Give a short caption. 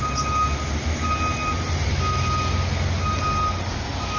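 Fire department aerial ladder truck reversing.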